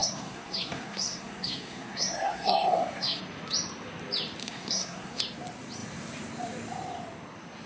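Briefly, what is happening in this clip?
A bird calling a quick run of about a dozen short falling chirps, with a few low coos underneath.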